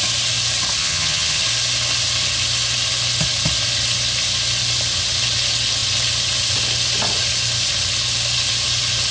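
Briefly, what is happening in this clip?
Chicken pieces sizzling steadily in hot oil in a stainless steel pot, with a slotted metal spatula now and then scraping and turning them.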